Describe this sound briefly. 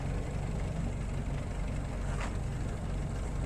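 Tractor engine running steadily at constant speed while working a feed mixer wagon.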